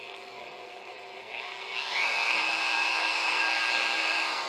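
Dremel 4300 corded rotary tool, fitted with a drill chuck and bit, running free. Its motor starts at low speed, about two seconds in speeds up with a rising whine, holds a steady high whine, and winds down near the end.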